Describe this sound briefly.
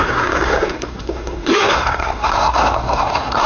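Zipper of a silicone coin purse being worked open, with crinkly rasping and rubbing as the purse is handled.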